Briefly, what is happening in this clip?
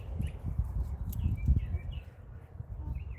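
Easter Egger and White Leghorn hens clucking and chirping softly as they feed, in many short calls.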